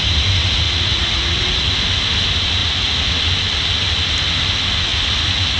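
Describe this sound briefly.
Car running at speed on a race track, heard from a camera on its hood: a steady, loud mix of engine, wind and road noise with a low rumble, holding nearly even with no clear gear changes.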